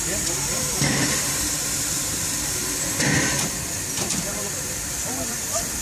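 Steam locomotive standing at the platform, letting off a steady hiss of steam.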